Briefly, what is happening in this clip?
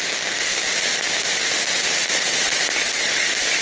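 Steady hiss of an old film soundtrack, with a few sharp clicks and crackles, under a scene without dialogue.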